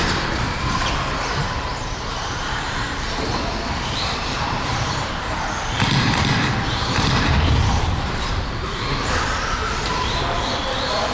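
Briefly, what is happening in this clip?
Brushless electric 1/10-scale RC buggies racing on a carpet track: a steady mix of motor whine and tyre noise, with indistinct voices in the background and a few knocks.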